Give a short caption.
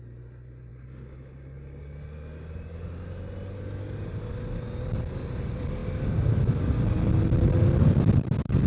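BMW K1200RS inline-four engine under way, with wind noise.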